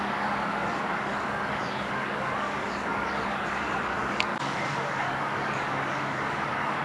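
Steady outdoor traffic rumble with a low hum that drops in pitch about halfway through, a few faint, short, high bird chirps, and a single sharp click about four and a half seconds in.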